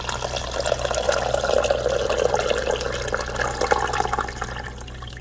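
Water being poured into a pot of cooked lentils, a steady pouring that dies away near the end.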